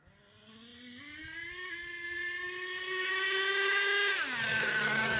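HPI Nitro Savage RC monster truck's two-stroke nitro engine revving up in a high-pitched buzz as the truck accelerates, growing louder as it comes closer. About four and a half seconds in its pitch drops sharply, under a rising hiss.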